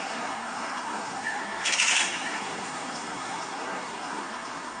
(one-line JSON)
{"title": "Oświecenia neighbourhood at dawn - Kraków, Polska - (168 BI) Eurasian Magpie", "date": "2017-06-23 16:48:00", "description": "Recording of a pretty loud Eurasian Magpie.\nRecorded with Soundman OKM on Sony PCM D100", "latitude": "50.09", "longitude": "19.99", "altitude": "253", "timezone": "Europe/Warsaw"}